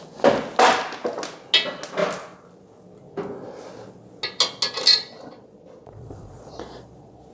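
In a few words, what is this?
hand tools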